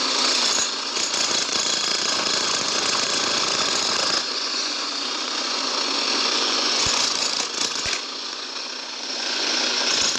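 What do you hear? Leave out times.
A 12 kg electric demolition hammer with a chisel bit hammering into a granite rock.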